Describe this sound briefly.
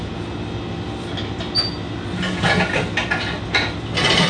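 Knocks and clatter of a large stainless-steel mixing bowl being handled.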